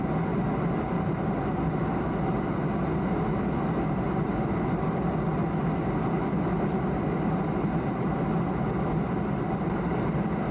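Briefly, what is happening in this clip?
Cabin noise of a Boeing 747-400 in cruise: a steady, loud rush of airflow and engine drone with a faint high steady whine over it.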